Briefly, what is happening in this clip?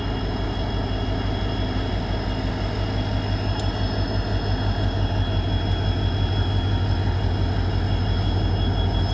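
Two diesel locomotives, a WDP4D leading a WDM3D, pulling a passenger train away under power.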